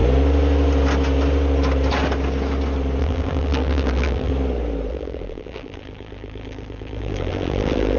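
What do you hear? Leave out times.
Kubota compact tractor's diesel engine running and revving up and settling back several times as the front loader is worked, with occasional knocks and scrapes of metal.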